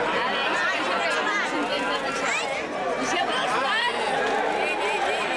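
Crowd of many people talking and shouting at once, a dense jumble of voices with frequent rising and falling calls.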